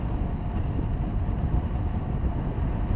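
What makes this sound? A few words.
wind noise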